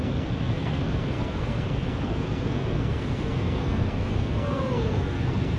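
Steady rushing of a Colorado River rapid ahead mixed with wind buffeting the microphone, heavy in the low end. One short call falling in pitch about four and a half seconds in.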